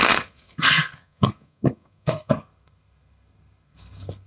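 Tarot cards being shuffled and handled: two short rustling bursts, followed by four light snaps or taps of the cards.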